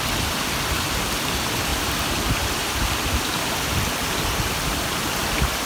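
Muddy creek water running over and through a rock-and-gravel dam and woven willow beaver dam analog: a steady, soft rushing trickle.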